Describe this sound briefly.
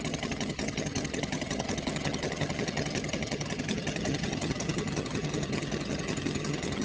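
Roto 170cc flat-four four-stroke model aircraft engine running steadily on a test stand, turning a Menz 30x12 wooden propeller.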